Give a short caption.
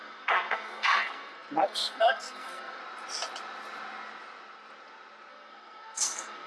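Metal ladles scraping in steel topping pans and candy pieces dropping into a stainless-steel mixing bowl, in short scattered rattles and clinks, over a steady high hum.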